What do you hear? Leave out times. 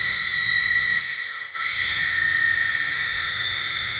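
Small electric motor and rotor of a toy helicopter running with a steady high whine.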